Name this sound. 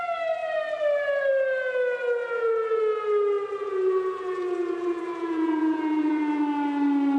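siren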